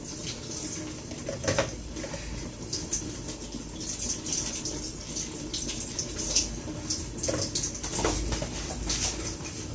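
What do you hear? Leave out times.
Water running and splashing at a kitchen sink, with dishes and utensils clinking and knocking now and then as things are washed.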